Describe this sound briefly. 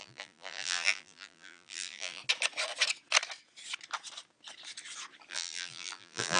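Plastic Raspberry Pi case being handled and snapped together.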